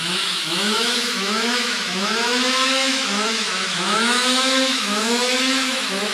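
Two-stroke chainsaw engine revved over and over, its pitch rising and falling about twice a second. It cuts out near the end.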